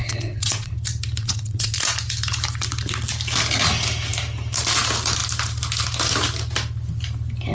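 A Pokémon Generations booster pack's foil wrapper being torn open and crinkled: a run of sharp crackles and rips, the loudest about one and a half seconds in. A steady low hum runs underneath.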